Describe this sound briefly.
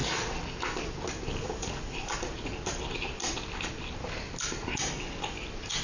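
Eating by hand: wet smacks and squishes of rice and curry being mixed with the fingers and chewed, heard as irregular short clicks. A faint steady hum runs underneath.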